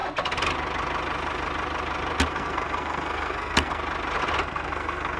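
Small electric gear motor of a homemade model tractor running steadily with a fast rattle as it pulls a plough through sand, with two sharp clicks about two and three and a half seconds in.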